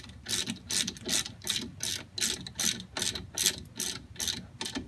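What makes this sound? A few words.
ratchet wrench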